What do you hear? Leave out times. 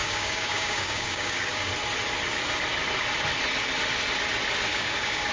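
Band sawmill running and sawing a teak log: a steady whir of the band blade cutting through the wood over the hum of the mill's drive.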